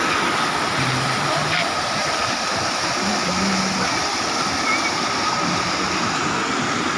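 Steady rushing of a stream in flood, muddy water pouring past and over a broken concrete roadside embankment and causeway.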